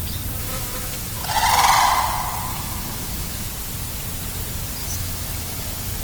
We kept our distance as we followed the cranes to the other side of the field. It was great to hear how the surrounding trees created a natural auditorium sound for this sandhill crane's call.
WLD, Grass Lake Sanctuary, phonography, field recording, birds, sandhill crane, Tom Mansell